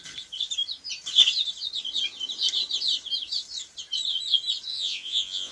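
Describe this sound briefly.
A flock of young chickens peeping faintly and continuously, many short high calls overlapping, with an occasional lower cluck and a few sharp clicks.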